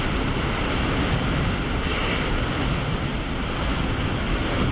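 Jet ski under way at speed: a steady rush of churning water and spray, with wind buffeting the microphone held low over the water.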